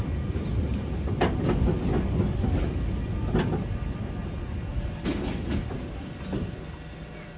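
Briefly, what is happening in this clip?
Sóller's vintage wooden electric tram running on its rails: a low rumble broken by irregular clicks and knocks from the wheels and the car body.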